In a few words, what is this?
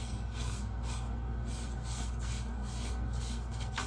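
sandpaper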